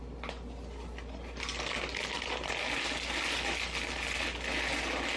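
Chili Cheese Fritos chip bag crinkling and crackling as it is folded shut by hand, a dense run of crackles starting about one and a half seconds in.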